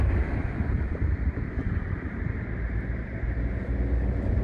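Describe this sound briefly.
A car passing by on the road.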